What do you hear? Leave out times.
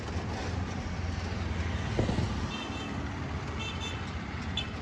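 Auto-rickshaw engine running steadily under way, heard from the passenger seat with road and traffic noise.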